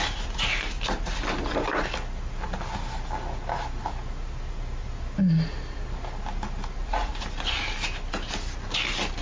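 Pages of a thick-papered photo book being turned and smoothed down by hand: rustling paper swishes in two bouts, one near the start and another about three-quarters of the way through.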